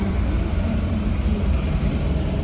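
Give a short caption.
Sydney Trains K-set double-deck electric train running into the platform and slowing, a steady low rumble that grows a little louder as it draws alongside.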